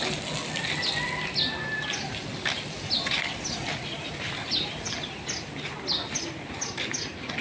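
A small bird chirping over and over: short, high, falling chirps about twice a second, over a steady high hiss.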